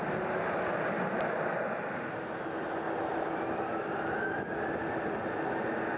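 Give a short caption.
Jet aircraft engine noise: a steady rush.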